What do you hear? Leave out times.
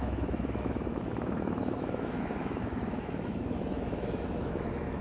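Helicopter flying, its rotor chopping steadily.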